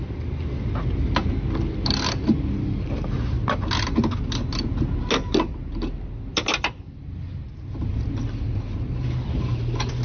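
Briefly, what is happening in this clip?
Hand socket ratchet clicking irregularly as a 14 mm socket is worked on nuts, with sharp metal clicks and clinks of the tool.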